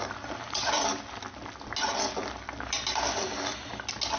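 Steel spatula stirring a thick curry in a metal kadhai, scraping against the pan about four times, roughly a second apart.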